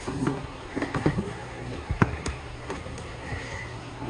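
Scattered faint clicks and light knocks of a small metal tool being fitted into the latch of a convertible soft-top storage lid while a hand presses the lid down to lock it, over a low steady hum.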